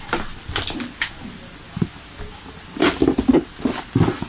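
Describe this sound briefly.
A flat cardboard box being lifted and turned over in the hands: scattered rustles, scuffs and knocks of cardboard.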